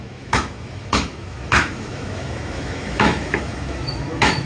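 Meat cleaver chopping beef on a thick wooden chopping block. Sharp chops: three about half a second apart, then after a short gap two more strong chops with fainter knocks between.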